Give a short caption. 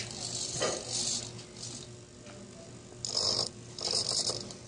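Hobby servo motors in a 3D-printed robot hand whirring in short, high-pitched spurts, starting and stopping several times as the fingers are driven to curl and straighten.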